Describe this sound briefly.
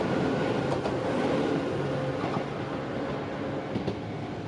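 Railway level-crossing warning alarm ringing while an Izuhakone Railway Sunzu Line electric train approaches and passes, its wheels rumbling and clacking over the rail joints.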